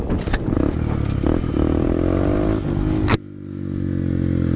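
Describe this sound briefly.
Honda Grom's single-cylinder engine running under throttle.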